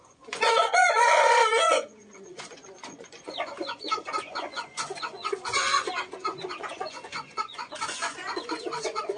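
A shamo gamefowl rooster crows once, loudly, about half a second in, the crow lasting about a second and a half. Then chickens keep clucking in a quick run of many short calls.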